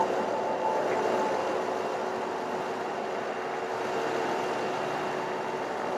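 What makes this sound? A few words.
truck engine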